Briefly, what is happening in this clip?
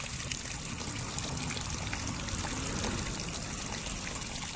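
Water pouring and trickling steadily, as a bath for a caged blue-crowned hanging parrot.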